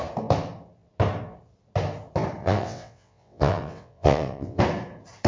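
A basketball dribbled on a concrete floor: about a dozen sharp, uneven bounces, two or three a second, each trailing off with a short echo off the walls.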